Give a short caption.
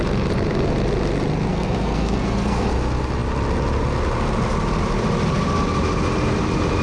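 Sodi RT8 go-kart's petrol engine running hard, its pitch rising and falling again and again as it accelerates and backs off, heard close up from a camera mounted on the kart itself.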